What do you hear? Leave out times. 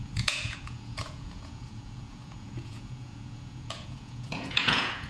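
Handheld hole punch snapping shut as it punches holes in a paper cup: a series of sharp clicks at irregular intervals.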